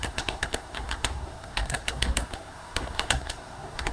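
Typing on a computer keyboard: quick runs of keystrokes with short pauses between words.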